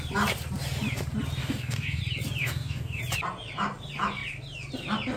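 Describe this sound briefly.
Chickens clucking and chirping, a dense run of short, falling calls, over a steady low rumble.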